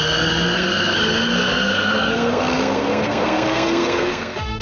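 Drag-racing cars accelerating hard down the strip from the launch, the engine note climbing steadily in pitch for about four seconds, with a high tire squeal over the first couple of seconds.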